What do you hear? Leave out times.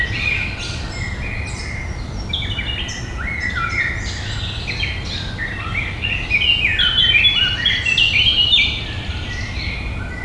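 Several songbirds singing at once.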